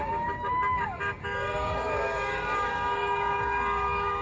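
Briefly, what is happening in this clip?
Crowd shouting and cheering.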